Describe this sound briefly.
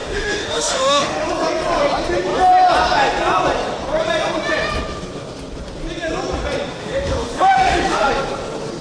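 Sports-hall sound of an amateur MMA bout in a ring: shouting voices from the crowd and corners, with dull thuds of bare feet and blows on the ring canvas.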